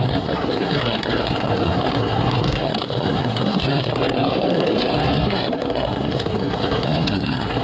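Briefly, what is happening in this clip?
Plarail toy train's small electric motor and gearbox whirring, with the wheels rattling and clicking over the plastic rail joints, picked up by a camera riding on the train.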